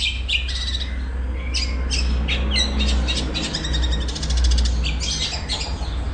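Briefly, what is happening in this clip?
Long-tailed shrike (cendet) singing a fast run of short, sharp chattering notes.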